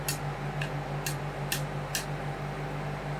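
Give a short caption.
Light, sharp clicks of metal spatulas tapping and scraping on the cold plate of a rolled ice cream machine, about nine at an uneven pace, over the machine's steady low cooling hum.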